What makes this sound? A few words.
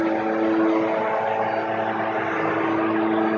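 RC hovercraft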